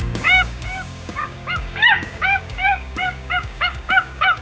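Ape calls: a quick run of short hooting calls, each rising then falling in pitch, about three a second.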